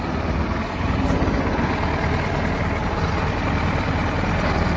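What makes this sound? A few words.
truck engine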